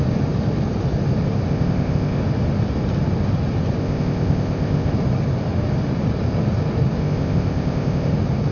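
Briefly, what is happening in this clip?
Steady cabin roar of an Airbus A380 descending on approach with flaps extended: engine and airflow noise heard inside the passenger cabin, deep and even, with a few faint steady high tones.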